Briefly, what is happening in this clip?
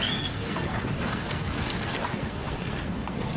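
Lakeshore ambience: a steady rushing background with short, arching bird chirps scattered through it, several in quick groups.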